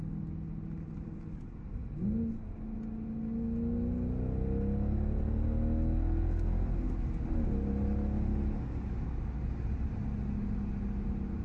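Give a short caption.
Audi S5 engine through an AWE Tuning aftermarket exhaust, heard from inside the cabin while driving. The car accelerates through the gears: the engine note climbs and drops back at each shift, with two louder stretches of deep exhaust rumble under hard throttle.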